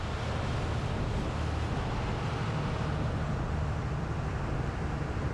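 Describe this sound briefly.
Boat engine running steadily under way, a low rumble mixed with wind buffeting the microphone.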